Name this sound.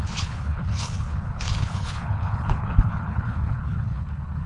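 footsteps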